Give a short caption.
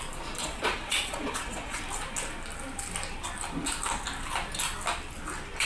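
Close-up eating sounds from a man chewing fried chicken and rice with his mouth open.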